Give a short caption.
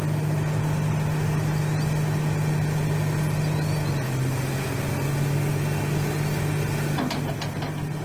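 Komatsu PC300LC-7L excavator's SAA6D114E 8.3-litre six-cylinder turbo diesel running at a steady speed.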